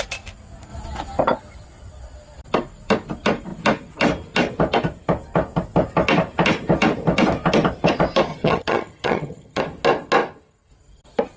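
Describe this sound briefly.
Claw hammer striking nails into the joints of a wooden table-leg frame.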